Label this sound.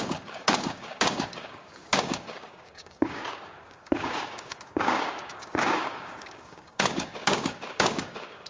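shotgun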